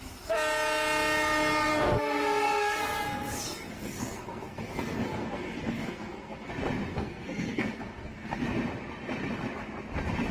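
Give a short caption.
Passing LHB Shatabdi express train.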